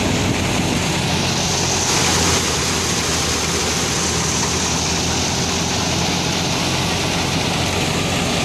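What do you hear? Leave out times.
Tractor-driven crop thresher running steadily.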